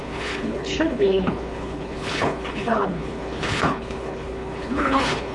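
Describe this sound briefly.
Chef's knife chopping bell peppers on a cutting board.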